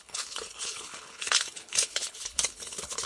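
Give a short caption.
A sheet of paper being folded and creased by hand, giving irregular crinkles and crackles as the flaps of a paper airplane are pressed down.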